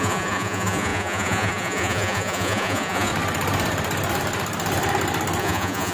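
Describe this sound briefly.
HMT 5911 tractor's four-cylinder diesel engine running steadily, with an even, rapid mechanical beat, on its first start after an overhaul to 105 mm pistons.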